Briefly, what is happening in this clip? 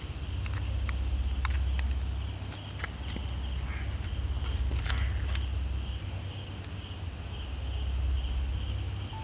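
Night insect chorus of crickets keeping up a steady, finely pulsing high trill, over a low rumble.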